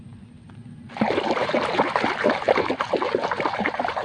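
A hand swishing a muddy plastic toy animal around in a plastic basin of soapy water: rapid, continuous splashing that starts about a second in.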